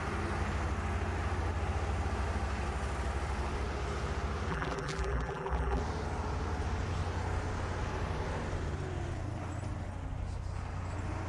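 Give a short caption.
Diesel engine of a small dump truck carrying an excavator, running under load as it climbs a dirt road.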